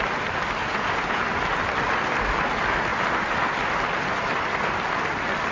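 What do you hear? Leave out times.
Large theatre audience applauding steadily: a continuous wash of many hands clapping.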